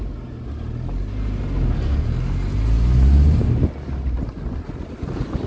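A car driving on a dirt road, its engine rising in pitch as it accelerates and then dropping away suddenly near four seconds in, with wind rumbling on the microphone.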